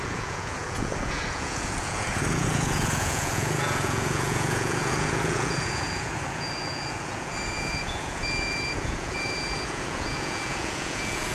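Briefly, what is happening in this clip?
City street traffic: vehicle engines running steadily.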